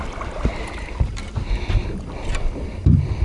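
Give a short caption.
Handling noise from landing a largemouth bass and its lure in a boat: scrapes, small clicks and rattles.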